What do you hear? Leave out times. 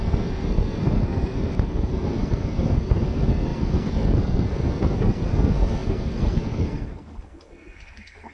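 Haines Hunter 680 Encore motorboat's engine speeding up.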